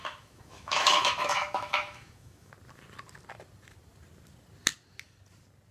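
Plastic medicine bottle being handled: a loud scratchy rustle about half a second in, small ticks, then a sharp click about four and a half seconds in as the cap snaps shut.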